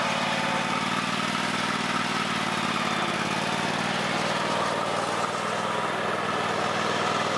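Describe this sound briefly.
A 2009 John Deere X320 lawn tractor's 22 hp Kawasaki V-twin engine runs steadily while the tractor is driven across grass.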